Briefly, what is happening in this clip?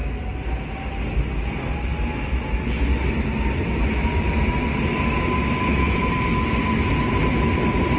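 Koleje Mazowieckie EN57AKM electric multiple unit pulling out of an echoing underground platform.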